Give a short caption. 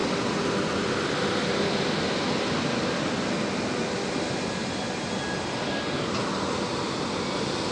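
Electric locomotive and its passenger coaches rolling slowly alongside the platform as the train arrives. The locomotive's cooling blowers make a steady, even rush over the rumble of the wheels on the rails.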